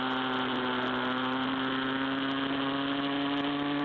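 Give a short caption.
Stock CAG pocket bike's small two-stroke engine running hard under way, heard from right at the steering head.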